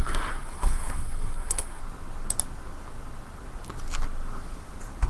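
A few faint, sharp clicks at a computer, spread out over a few seconds, the sound of mouse or keyboard input while working in software. Low steady room hiss underneath.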